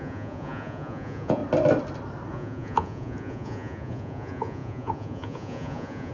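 Aluminium pressure cooker lid lifted off and set down with a clatter about one and a half seconds in, then a wooden spatula stirring boiled mutton pieces in the cooker, with a few sharp taps against the pot.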